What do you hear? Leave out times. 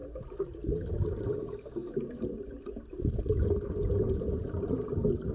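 Scuba diver breathing through a regulator: exhaled bubbles rush out in irregular spells.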